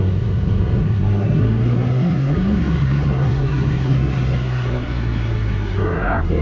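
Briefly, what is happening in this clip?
Motorcycle engine running as the bike pulls away and rides through slow traffic.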